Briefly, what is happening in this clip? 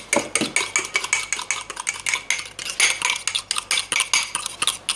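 A metal teaspoon clinking and scraping against the inside of a ceramic mug as a mug-cake mixture is stirred. A few single clinks come first.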